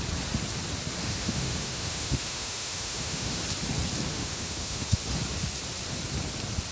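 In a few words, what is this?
wind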